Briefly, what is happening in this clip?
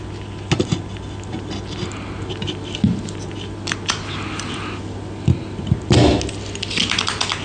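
Soldering iron working the lugs on a circuit board while desoldering: scattered light clicks and taps.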